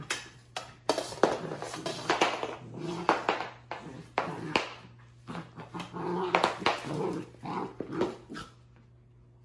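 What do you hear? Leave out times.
A puppy growling as it plays, with the broom's handle and head knocking and scraping on the wooden floor and rug as it is dragged and tugged about.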